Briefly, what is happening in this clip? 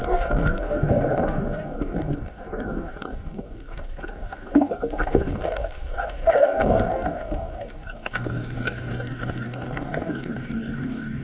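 Muffled underwater sound from a camera held just below the surface while snorkeling: irregular water sloshing and gurgling against the camera housing, with scattered clicks.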